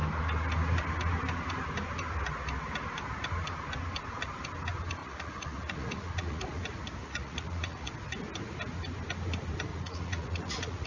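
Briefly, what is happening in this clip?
Antique French Japy Frères mantel clock movement ticking steadily and evenly as its pendulum swings, with a low rumble in the background.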